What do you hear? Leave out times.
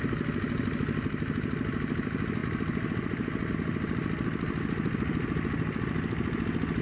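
Single-cylinder diesel engine of a two-wheel walking tractor running under load with a fast, steady chugging as it hauls a trailer of rice sacks.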